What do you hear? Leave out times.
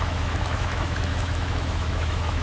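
Work truck's engine running with a steady low rumble, under a continuous grainy hiss and scattered light ticks.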